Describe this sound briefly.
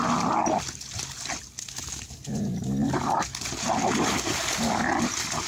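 A black German Shepherd and an American Staffordshire Terrier growling in repeated rough bouts as they wrestle in shallow water, with splashing.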